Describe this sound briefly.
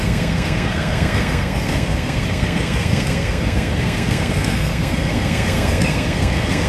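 Norfolk Southern freight cars, mostly covered hoppers, rolling past close by: a steady rumble of steel wheels on the rails, with a few brief, high-pitched wheel squeals.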